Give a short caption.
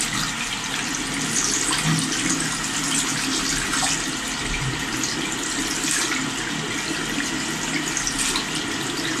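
Tap water running steadily into a sink basin and down the metal drain, a continuous splashing and gurgling.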